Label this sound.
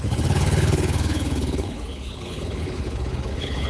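truck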